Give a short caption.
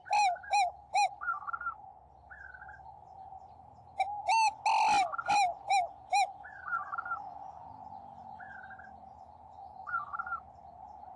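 Male spotted dove (tekukur) giving its three-note 'kuk' coo as a hunting lure call.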